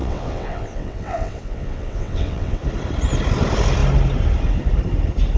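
Engine and tyre noise heard from inside a moving vehicle, with a pickup truck passing close alongside. The truck's noise swells to its loudest about three and a half seconds in.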